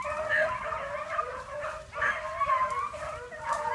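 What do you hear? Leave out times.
A pack of beagles baying in chorus on a rabbit's trail, several voices overlapping.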